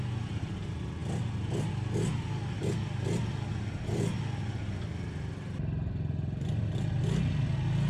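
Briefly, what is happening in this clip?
Honda Super Cub's air-cooled single-cylinder four-stroke engine running through a Moriwaki Megaphone racing exhaust, with a steady, bassy exhaust note.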